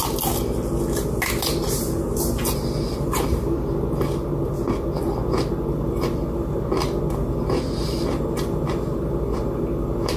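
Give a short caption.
A person biting and chewing broccoli stalks: scattered sharp crunches.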